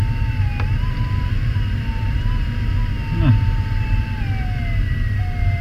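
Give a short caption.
Steady rush of airflow noise inside a glider cockpit.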